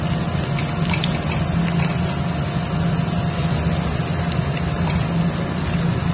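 Minced garlic sizzling in hot corn oil in an aluminium pot: a steady sizzle with a few sharp crackles about half a second in, over a low steady hum.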